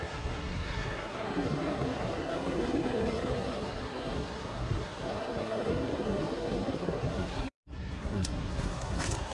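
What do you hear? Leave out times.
Wind buffeting the microphone over surf washing onto a beach, broken by two abrupt cuts.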